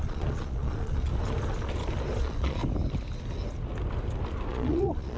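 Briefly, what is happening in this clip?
Wind rumbling on the microphone over the rolling and rattling of a mountain bike on a dirt trail.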